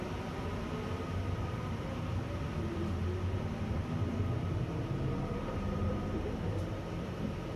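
A UTDC ICTS Mark I rapid-transit car heard from inside as it runs out of the station and picks up speed: a steady low rumble of wheels on rail with a faint steady whine from the linear induction motor drive.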